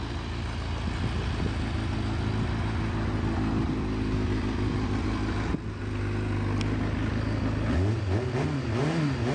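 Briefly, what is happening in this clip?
Kawasaki ZRX400 inline-four idling steadily through a carbon aftermarket muffler.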